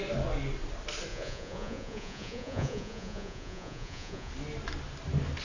Каптаруны, Беларусь - Mikhail Gulin
Mihail Hulin, straight out of sauna, poors a bucket of water over himself.
Night. Crickets. Approving voices.
collection of Kaptarunian Soundscape Museum